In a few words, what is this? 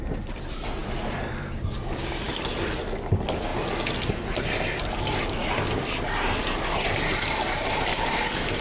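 hose water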